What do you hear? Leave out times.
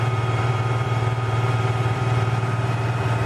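The 1988 Ford L9000's Cummins N14 diesel engine runs steadily at an even, idle-like speed, with a steady high-pitched whine over it, while it powers the truck's hydraulic boom as it is raised and extended.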